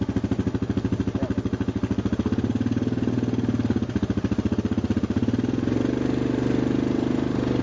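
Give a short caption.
ATV engines running on a muddy dirt trail: a steady, loud engine drone with rapid firing pulses.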